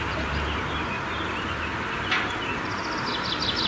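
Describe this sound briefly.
Small songbirds chirping over a steady rushing background noise.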